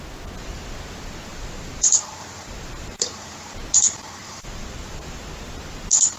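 A computer mouse clicking: four single sharp clicks a second or two apart, faint over low room noise.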